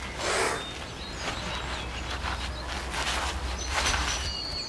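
Soft scuffs and rustles from a grizzly bear cub moving against a tree trunk and through the undergrowth, the strongest about half a second in and another about four seconds in. Faint birdsong chirps behind.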